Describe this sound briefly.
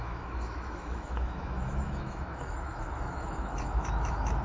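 Thin, high calls of a flock of long-tailed tits, repeated again and again, over a steady low rumble and hiss.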